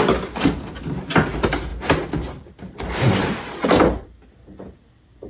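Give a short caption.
Cardboard boxes and packing being handled and lifted out of a shipping carton: scraping and rustling of cardboard with several sharp knocks.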